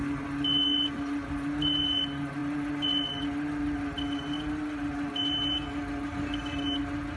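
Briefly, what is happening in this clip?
A 2-ton hook-lift garbage truck's engine and hydraulic hook-arm system run steadily under load with a humming drone while the arm unloads the bin.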